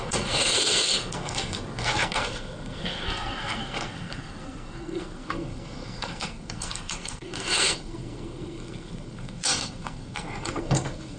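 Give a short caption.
Hard plastic parts of a fibre-optic splitter box being handled: irregular clicks, taps and knocks as the cover plate and tray are fitted and set down on a table.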